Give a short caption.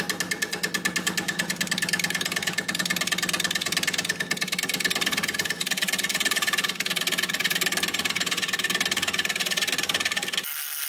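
Bowl gouge cutting the inside of a hard cherry plum bowl spinning on a wood lathe.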